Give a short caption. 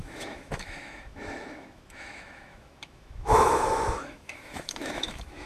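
A climber breathing hard from the exertion of hauling up a fixed chain on steep rock, in a run of short breaths.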